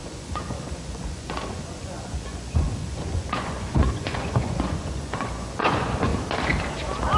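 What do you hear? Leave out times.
Badminton rally.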